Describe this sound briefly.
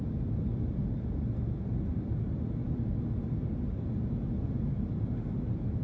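Steady low rumble of an airliner cabin in flight, the drone of engines and rushing air heard from a window seat during the descent before landing.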